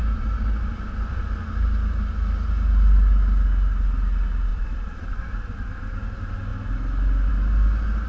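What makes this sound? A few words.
ATV engine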